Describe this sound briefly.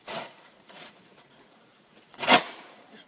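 A long-handled roof rake scraping and knocking against the snow-covered roof edge, in irregular sharp scrapes and clicks.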